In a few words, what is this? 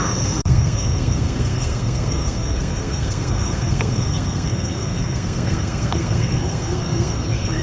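insect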